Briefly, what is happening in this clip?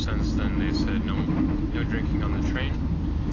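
Steady low rumble inside a passenger train carriage, with people talking in the background.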